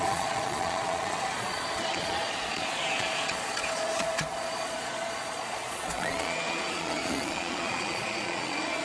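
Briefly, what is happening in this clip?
Hart upright vacuum cleaner running steadily on carpet, its motor giving a constant whine.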